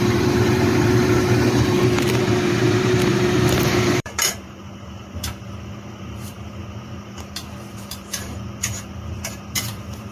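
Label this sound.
kitchen fan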